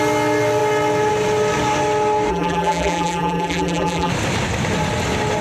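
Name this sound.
train horn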